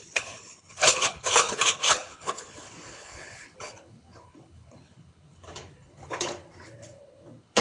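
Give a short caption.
Stainless-steel bowls, plates and lids clattering and clinking against each other as they are picked up and carried.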